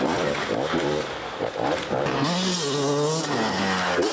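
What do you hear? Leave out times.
Enduro dirt bike engines revving up and dropping back again and again as riders work the throttle over rough ground.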